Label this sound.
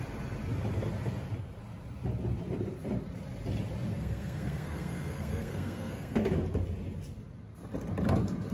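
garbage truck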